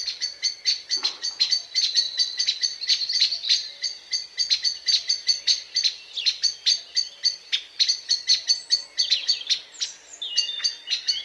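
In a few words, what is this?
birds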